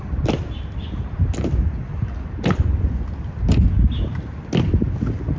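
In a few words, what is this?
marching footsteps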